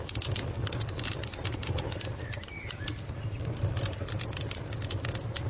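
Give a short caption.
Wood campfire crackling and popping under a low steady rumble.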